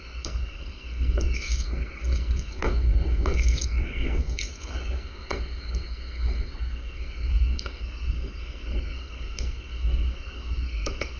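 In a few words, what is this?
clicking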